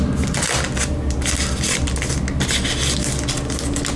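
Packaging being handled and opened by hand: light rustling and crinkling with a few sharper crackles, the loudest less than a second in.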